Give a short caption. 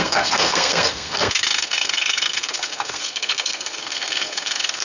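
Razor blade scraping excess epoxy off the fibreglass of an EPS surfboard repair, shaving down the high bumps.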